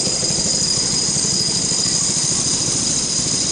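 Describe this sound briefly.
Go-kart engine running steadily, close to the microphone.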